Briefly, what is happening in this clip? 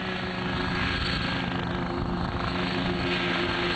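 Nolan coaxial ultralight helicopter flying: its engine and rotors drone steadily, growing louder as it comes closer.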